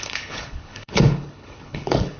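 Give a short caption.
Hands squishing and kneading sticky glitter slime, making a string of short wet pops and squelches.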